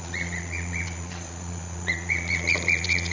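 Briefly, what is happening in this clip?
Black swan cygnet peeping while it feeds.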